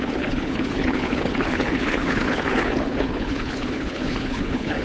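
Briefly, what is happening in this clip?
Mountain bike rolling along a gravel and dirt track: steady tyre noise and rattle from the handlebar-mounted camera, with a steady low hum throughout.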